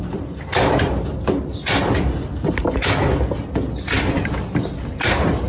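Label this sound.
hammer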